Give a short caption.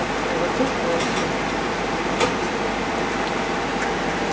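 Young hedgehogs lapping and slurping milk from shared bowls: a steady mass of soft wet smacking, with a few faint clicks.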